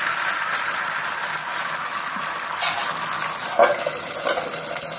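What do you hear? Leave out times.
Thin rice batter poured onto a hot iron griddle, sizzling and slowly fading.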